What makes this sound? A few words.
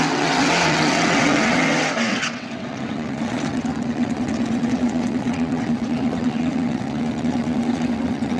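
dragster engine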